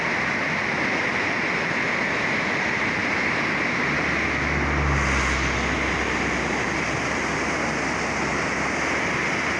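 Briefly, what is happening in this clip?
Muddy floodwater rushing and churning in a swollen torrent after heavy rain: a steady, loud rushing of water.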